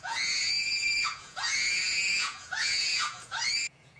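A man screaming in a very high falsetto in mock panic: about four long shrieks in a row, each swooping up sharply in pitch and then held.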